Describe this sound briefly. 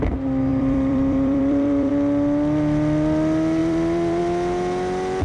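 McLaren 750S twin-turbocharged 4.0-litre V8 running under acceleration and easing off. The engine note climbs, drops abruptly at gear changes, and slowly falls back between pulls.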